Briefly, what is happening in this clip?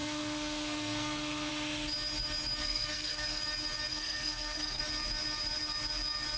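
DMG Mori DMU 50 five-axis mill spindle spinning a Kennametal Harvi III carbide end mill.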